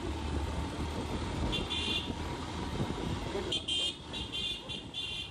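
Motorcycles riding in a group, with engine and road noise, and a vehicle horn. The horn toots once about one and a half seconds in, then gives a quick series of short honks from about four seconds on.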